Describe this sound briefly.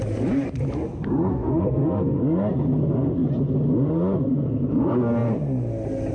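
Jet ski engine running hard, its pitch rising and falling again and again as the throttle is worked through the waves, over the hiss of spray and wind rushing past.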